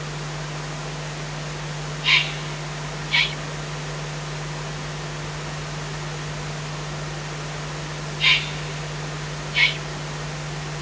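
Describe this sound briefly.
Eurasian eagle-owl chicks giving short, hoarse, rasping calls, the young owls' food-begging call.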